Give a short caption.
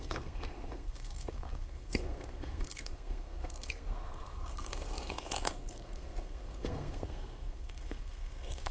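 Close-miked chewing and biting of crispy fried pork.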